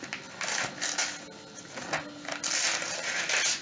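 Thin Bible pages being turned, several short papery swishes while a passage is looked up.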